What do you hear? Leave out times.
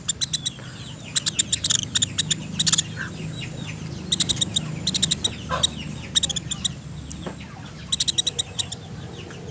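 Woodpecker (pelatuk beras) calling: quick runs of sharp, high, chattering notes, repeated again and again, over a low steady background hum.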